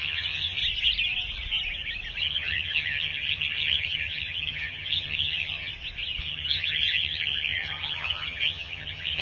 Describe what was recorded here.
Excerpts from a walk along Jl Kebun Sultan and Jl Sri Cemerlang to the park where weekly Bird Singing Contests are held